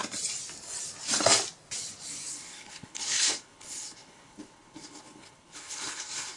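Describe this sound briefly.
Hands rubbing and pressing a paper-covered insert down into a laser-cut MDF wood frame: repeated dry rubbing and scraping swishes of skin and paper on wood.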